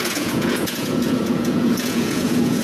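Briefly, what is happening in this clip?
Metal baking trays and an oven peel clanking and scraping against the decks of a bakery deck oven, in scattered knocks, over a steady low hum of the oven and bakery machinery.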